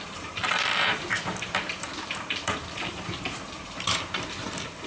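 Plastic K'nex rods and connectors being handled and fitted together on a wooden table: a short rattle about a second in, then a few sharp separate clicks as the pieces snap together.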